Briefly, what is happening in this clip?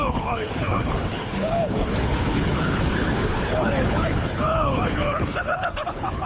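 Wind rushing hard over the microphone of a rider on a fast-spinning Matterhorn fairground ride. Voices shout and whoop over it again and again, in short rising-and-falling cries.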